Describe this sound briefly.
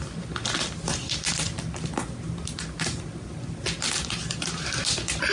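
Clear plastic binder card pages crinkling and rustling as baseball cards are slid into their pockets and the sheets are handled, in short irregular crackles.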